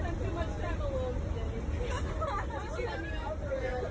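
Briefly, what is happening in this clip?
Steady low rumble of a moving school bus heard from inside the cabin, under the overlapping chatter of many passengers.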